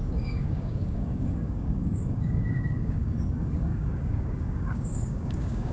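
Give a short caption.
Steady low rumble of wind on the microphone over open water, with a few faint, short bird chirps.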